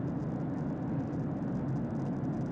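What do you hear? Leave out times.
Steady drone of an airliner in cruise heard inside the passenger cabin: even engine and air noise, deepest in the low-mid range, unchanging throughout.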